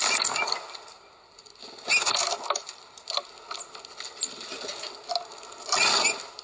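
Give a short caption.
Bullfinches and a great tit hopping and pecking in a tray of sunflower seeds: irregular bursts of crackling and clicking as the seeds and husks shift and are cracked, with quieter gaps between.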